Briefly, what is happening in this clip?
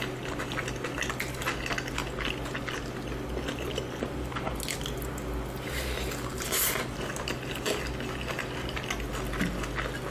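Close-miked biting and chewing of a crispy seasoned fried chicken drumstick: sharp crunches of the fried coating, several of them louder, scattered among softer chewing.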